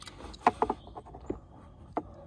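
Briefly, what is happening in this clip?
Metal clicks and clinks of a small open-end wrench on a carburetor mounting nut as it is tightened.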